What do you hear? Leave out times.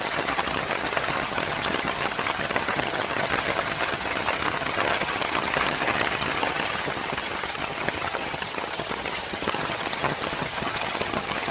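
Steady rain, droplets falling on leaves, grass and ground.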